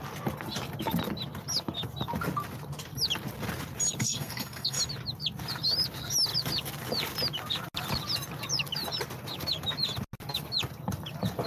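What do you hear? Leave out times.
A brood of day-old chicks of İspenç, Brahma, bantam Cochin and Sultan breeds peeping without pause: many short, high chirps that fall in pitch and overlap. Scattered light clicks and a faint steady low hum sit underneath.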